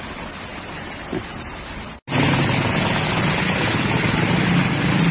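Heavy rain hissing steadily, then after a brief cut about one and a half seconds in, louder rain with a steady low rumble.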